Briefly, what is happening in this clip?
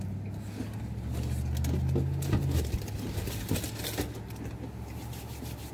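Crunch of a crispy fried catfish fillet being bitten and chewed.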